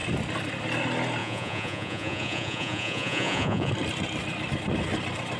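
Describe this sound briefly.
A motor vehicle's engine running steadily.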